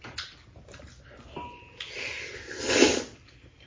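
Table eating sounds: a utensil clicks against a dish with a brief ring, then a loud slurp from a spoonful of food about three seconds in.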